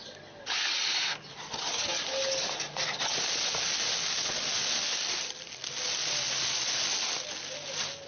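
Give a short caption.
Hands rustling and crinkling a clear plastic bag of decorative straw and handling a cardboard egg carton and plastic egg tray, with light clicks and taps between.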